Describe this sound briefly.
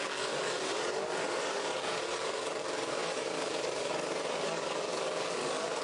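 Pickup truck engines held at high revs during burnout donuts, the pitch wavering up and down as the driver works the throttle, with the rear tires spinning and squealing on the pavement.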